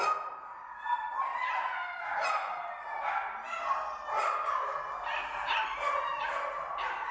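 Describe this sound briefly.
Several dogs barking and yipping over one another without a break.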